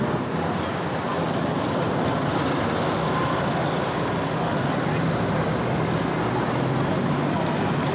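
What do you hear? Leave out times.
Street traffic ambience: motorbike and car engines running steadily, with indistinct voices mixed in.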